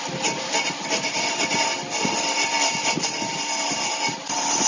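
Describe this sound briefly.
Wood lathe running with a turning tool cutting into a spinning glued-up wooden blank: a steady motor hum under a continuous hissing scrape of the cut.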